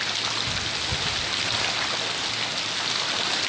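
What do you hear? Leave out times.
Steady rain falling on trees and bare ground: an even, dense hiss with many individual drops ticking and splashing.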